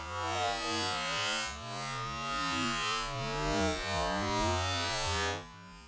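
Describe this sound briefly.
Plastic electric-fan blades crackling and creaking as a car tyre rolls over and crushes them.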